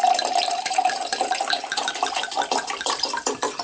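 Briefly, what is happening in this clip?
Red wine being poured from a bottle into a glass: a run of quick little gurgles.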